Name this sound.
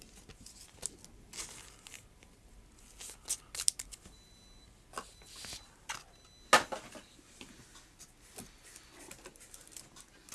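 plastic sleeve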